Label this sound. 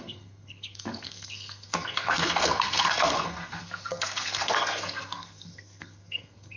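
water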